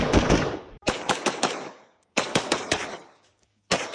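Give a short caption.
Rapid gunfire.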